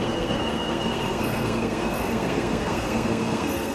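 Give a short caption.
Retired New York City subway cars rumbling into an underground station on curved track. Their wheels squeal in several long, high tones, some gliding upward, before the cars run past the platform with a steady clatter.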